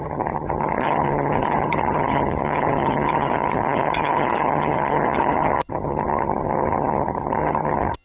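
Wind buffeting an outdoor camera microphone, a steady rumbling hiss, with one sharp knock about a second in and a brief break in the sound just before six seconds.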